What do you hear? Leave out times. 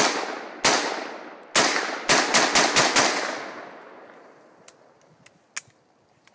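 AR-15 rifle firing nine shots.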